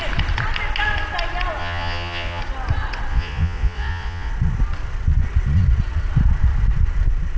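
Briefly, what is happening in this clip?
Indoor futsal match in a gym: bursts of shouting from players and spectators, a few sharp knocks of the ball being kicked, and thudding of running feet on the wooden floor.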